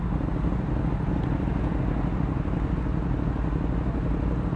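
Motorcycle engine running at a steady pace with a continuous rush of road and wind noise, holding a constant low drone without revving up or down.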